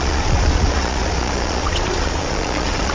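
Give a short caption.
River water flowing with a steady rush.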